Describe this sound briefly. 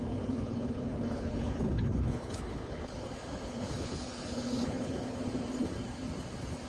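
Steady mechanical hum of rooftop air-conditioning equipment.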